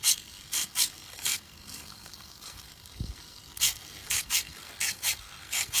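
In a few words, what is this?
servo motor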